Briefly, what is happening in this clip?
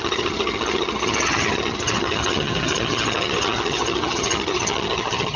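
Swaraj 744 FE tractor's three-cylinder diesel engine running steadily as the tractor moves off slowly.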